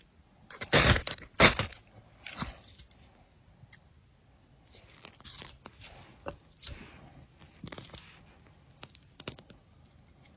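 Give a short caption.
Knife spine scraped hard down a ferrocerium rod into a pile of wood shavings.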